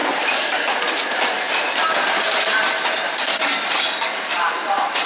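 Peppercorn A1 steam locomotive 60163 Tornado moving at low speed: a steady hiss of steam with a run of sharp clicks and clanks from its wheels and rods over the rails.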